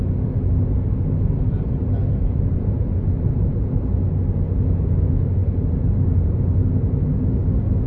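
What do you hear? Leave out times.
Steady road and engine noise heard from inside a car's cabin while it drives at highway speed: a constant low drone with a faint hum, and a few light clicks.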